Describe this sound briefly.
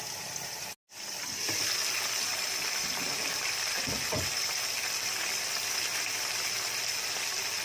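Chicken pieces cooking in a spiced marinade in a wok, a steady sizzling and bubbling hiss.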